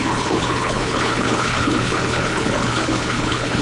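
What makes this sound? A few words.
water tap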